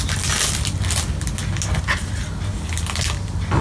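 Plastic wrapper of a Hostess Snoballs pack crinkling as it is handled, in several short crackles.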